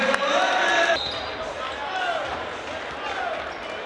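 Basketball game sound on a hardwood court: sneakers squeaking in short gliding squeals and the ball bouncing, over voices in an arena. It gets somewhat quieter about a second in.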